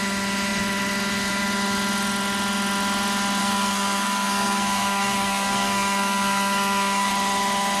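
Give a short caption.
Large-scale Vario Schweizer 300 radio-controlled model helicopter running with its rotors spinning: a loud, steady engine-and-rotor whine.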